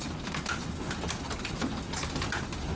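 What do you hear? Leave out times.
Small hailstones striking a wooden deck: irregular sharp ticks over a steady hiss, with a few louder single hits.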